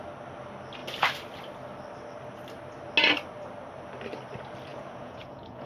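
Water splashing and trickling as fish pieces are rinsed: bloody rinse water tipped out of a steel bowl, then water poured from a steel tumbler over the pieces. There are two louder splashes, about one and three seconds in.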